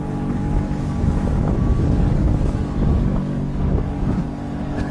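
Small motorboat running at a steady speed: a constant motor hum under water rushing past the hull and wind buffeting the microphone. A burst of rapid, pitched voice sounds cuts in right at the end.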